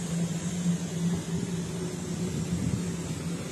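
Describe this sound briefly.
Darjeeling Himalayan Railway steam locomotive standing with steam up: a steady hiss with a low hum under it.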